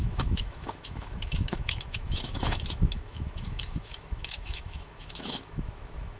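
Slotted wooden sticks of a connection toy set clacking and knocking against one another as they are handled, sorted and set down by hand: an irregular run of short wooden clicks.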